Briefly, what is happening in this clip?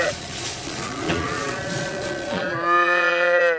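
Young dairy calves bawling.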